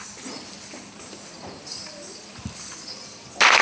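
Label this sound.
applause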